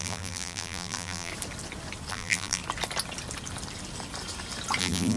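Muscovy duck dabbling its bill in shallow pond water: faint scattered drips, small splashes and bill clicks, the sharpest a little past the middle. Near the end a low steady hum comes in, rising briefly in pitch.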